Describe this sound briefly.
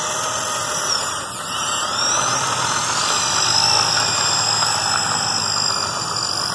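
Small electric drive motors and gearboxes of an RC Cat 963 track loader whining, the high whine rising and falling in pitch as it starts, stops and changes speed.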